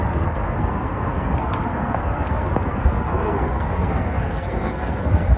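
Footsteps of a person walking, over a steady background noise.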